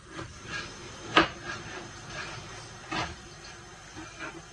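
Kitchen knife slicing a raw carrot held in the hand over a pot: a few irregular crisp cuts, the loudest about a second in, over a faint steady hiss.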